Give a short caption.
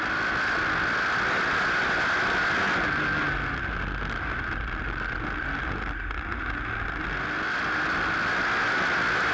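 Open-wheel dirt-track race car's engine, heard from a camera mounted in the cockpit, running hard through laps of an oval.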